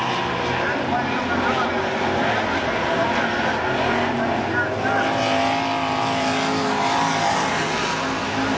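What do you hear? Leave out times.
A field of dirt modified race cars running at speed around the oval, their V8 engines loud and continuous, with engine notes rising and falling as cars pass and get on and off the throttle.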